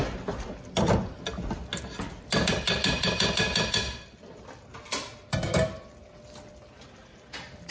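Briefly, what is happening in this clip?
Metal pastry blender mashing simmering tomatoes in a skillet, breaking them down for tomato jam: a few separate knocks against the pan.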